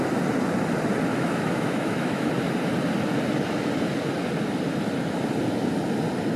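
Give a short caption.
Ocean surf breaking along the shore: a steady, even rush of water noise with no distinct crashes.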